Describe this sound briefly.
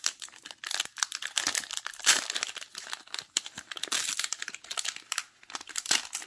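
Plastic wrapper of a Topps baseball card fat pack being torn open and crinkled by hand, in a dense run of irregular crackles.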